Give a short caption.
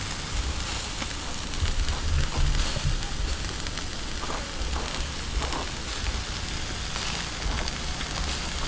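Whole fish sizzling steadily on a wire grill over a wood charcoal fire as basting sauce is brushed onto them, with scattered sharp crackles from the fire.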